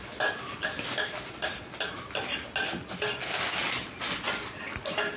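A run of light, irregular metal clinks and scrapes, about two a second, from a utensil against a steel bowl and an aluminium kadai as the last of the date paste is scraped into the pan. A faint sizzle from the paste in hot ghee runs underneath.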